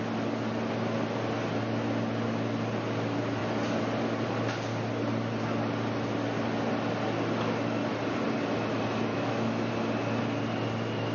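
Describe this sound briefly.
Steady low hum inside an R160A subway car from its air conditioning and onboard equipment.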